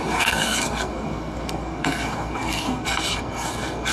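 Metal spoon stirring and scraping around a stainless steel saucepan of melting chocolate icing, with one sharp clink of the spoon on the pan about two seconds in.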